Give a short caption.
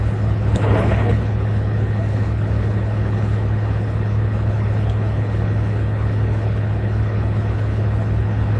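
Truck's diesel engine idling inside the cab, a steady low hum with a fine even pulsing.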